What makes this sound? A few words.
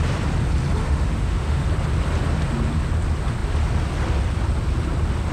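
waves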